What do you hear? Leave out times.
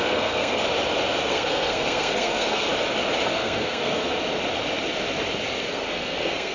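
Steady rushing noise from a moving bicycle in city traffic: wind over the camera's microphone and road rumble, with the traffic alongside blended in.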